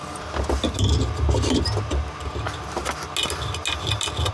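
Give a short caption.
Scattered clicks, taps and rustles of hands handling wiring and metal parts.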